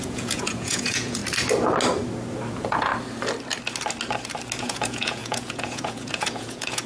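Light, irregular metallic clicks and taps of screws, nuts and a hand tool being worked on an aluminium frame as the screws are snugged up, not cranked down.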